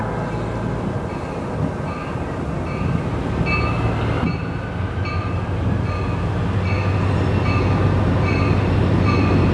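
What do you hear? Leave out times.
Norfolk Southern EMD SD40-2 diesel locomotive sounding its horn for a grade crossing in three blasts.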